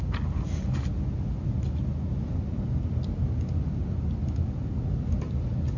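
A steady low rumble of office room noise, with scattered light clicks and taps from typing on a computer keyboard and a plastic fork in a foil pie tin.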